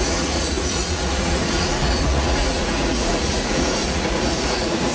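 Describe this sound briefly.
Freight train passing a grade crossing close by, heard from inside a car.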